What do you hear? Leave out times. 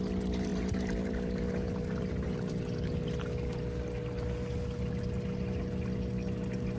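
Water trickling and pouring into a backyard fish pond, with a steady low hum underneath.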